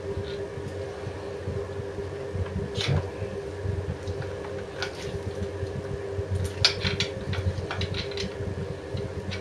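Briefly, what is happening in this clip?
Metal tools clinking and scraping against the Rieju 125's front brake caliper as the piston is levered back into its bore, in scattered sharp clicks with short pauses between. A steady hum runs underneath.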